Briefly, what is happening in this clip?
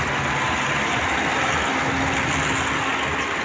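Diesel engine of an Ajax Argo 2500 self-loading concrete mixer running steadily while the mixer drum turns at the chute.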